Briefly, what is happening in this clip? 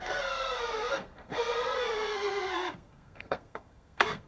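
Makita DHP481 18V cordless drill driver driving a long wood screw into timber in stop-start trigger pulls. Short whirring bursts come first.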